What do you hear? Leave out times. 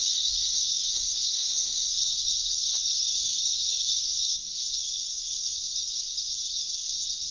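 Insects calling.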